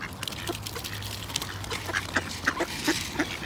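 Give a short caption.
Mallard ducks calling in short, scattered quacks.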